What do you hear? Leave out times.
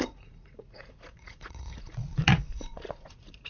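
Close-miked eating: chewing, with bursts of crunchy bites into deep-fried chicken with a crisp breaded crust. A single dull thump.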